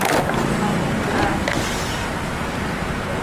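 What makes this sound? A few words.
plastic container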